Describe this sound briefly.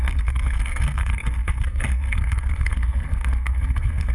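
Wind buffeting and ride vibration on a GoPro HD mounted on a mountain bike riding a rough dirt track: a loud, steady low rumble with constant small knocks and rattles from the bumps.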